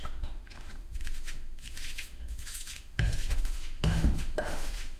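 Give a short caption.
A potato masher mashing boiled egg whites in a glass bowl: rapid knocks and scrapes against the glass.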